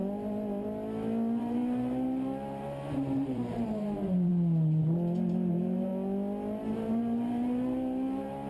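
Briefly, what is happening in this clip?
Honda Civic competition car's engine heard from inside the stripped cabin, revving up and dropping back over and over as the car accelerates and slows.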